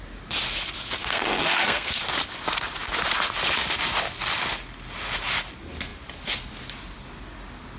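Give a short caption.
Nylon jacket shell rustling and crinkling as a hand grips and folds the jacket open.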